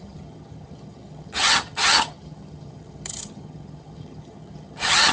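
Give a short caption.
Cordless drill/driver running bolts into the ends of the blower's rotor shafts to pull the rotors up tight to the bearings.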